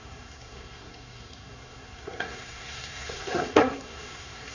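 Sliced sausages and onion rings sizzling in a wok over a gas burner. From about two and a half seconds in, the wok is tossed: the food clatters and sizzles louder, with the loudest clatter near four seconds in.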